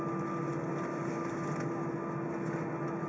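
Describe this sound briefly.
Cabin noise inside a taxiing Airbus A320: the jet engines at low taxi power and the cabin air running as a steady drone, with a constant low hum and a thin higher whine over it, and a few faint clicks.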